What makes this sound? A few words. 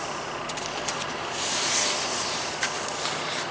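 hand rubbing paper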